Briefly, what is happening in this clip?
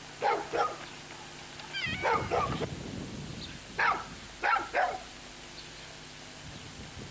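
A dog barking in short runs of sharp barks, with pauses between the runs.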